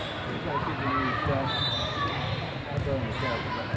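Echoing din of an indoor volleyball hall: many voices of players and spectators calling out over one another, with volleyballs being struck and bouncing on the courts.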